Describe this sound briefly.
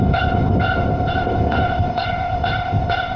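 Japanese level-crossing warning bell ringing continuously. A Nankai 9000 series electric train passes through at speed.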